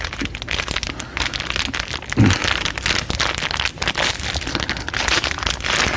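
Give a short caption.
Clear plastic packaging bag crinkling and rustling in the hands as a new torque wrench is slid out of it.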